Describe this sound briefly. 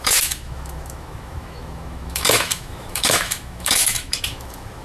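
Crosman 1077 CO2 air rifle fired about a dozen times in an uneven string, each shot a short sharp crack, with the CO2 running low.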